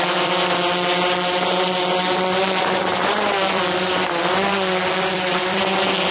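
Multirotor drone's propellers and motors buzzing steadily in flight, heard close up from a camera mounted on the drone. The pitch wavers briefly several times as the motors adjust their speed.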